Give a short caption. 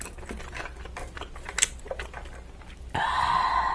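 Close-up eating sounds: scattered light clicks and taps from chewing and from chopsticks and shellfish shells.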